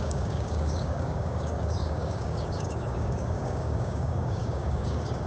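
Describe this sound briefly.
Horse walking under a rider on soft dirt arena footing, its hoofbeats over a steady low rumble, with scattered faint high chirps.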